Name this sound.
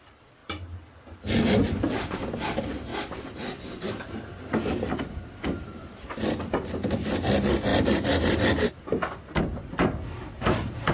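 saw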